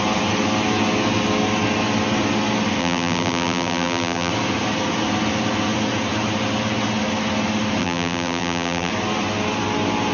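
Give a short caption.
Faux-fur (mink blanket) circular knitting machine running at a steady speed: a constant mechanical hum and whir.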